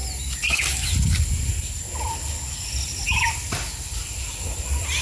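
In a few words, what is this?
animal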